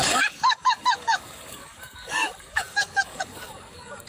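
Geese honking: a quick run of four or five short honks, then a few more scattered ones.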